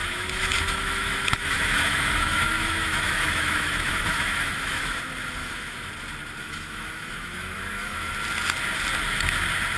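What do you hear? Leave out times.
Snowmobile engine running at speed, its pitch sagging and climbing with the throttle.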